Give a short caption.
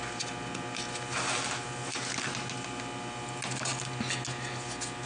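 Light, scattered plastic clicks and taps as push-in fasteners are fitted into a new plastic windshield cowl panel for a BMW E36 M3, over a faint steady hum.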